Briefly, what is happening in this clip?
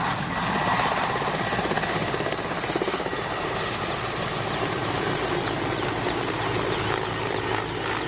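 Mi-8T helicopter with its twin TV2-117 turboshaft engines and main rotor running at take-off power, a loud steady rotor-and-turbine noise with a high turbine whine, as it lifts from a low hover, passes close and climbs away.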